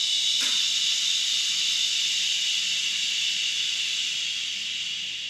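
A woman's long exhale through the mouth made as a steady 'shh' hiss, starting abruptly and tapering slightly near the end: the drawn-out out-breath of a yogic breathing exercise, two to three times as long as the in-breath.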